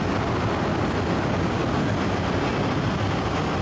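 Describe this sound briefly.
Steady rushing roar of natural gas escaping under pressure from a ruptured gas main, one even noise with no breaks.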